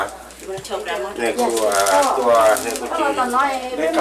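People talking in a small room: voices only, in a language the transcript does not capture.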